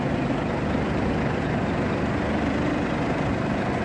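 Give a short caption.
Scania R480 8x4 tipper truck's diesel engine idling steadily.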